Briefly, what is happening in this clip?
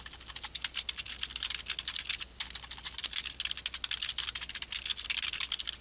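Typing on a computer keyboard: a quick, irregular run of key clicks as a short message is typed.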